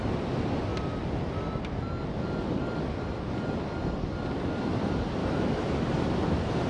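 Wind rushing over the microphone of a hang glider in flight, with a variometer beeping steadily in short, evenly spaced pips. The beep pitch slides slowly down and then rises again near the end, the vario signalling lift that weakens and then strengthens.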